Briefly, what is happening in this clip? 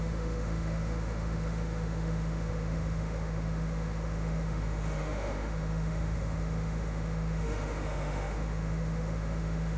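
John Deere 310C loader backhoe's turbo diesel engine idling.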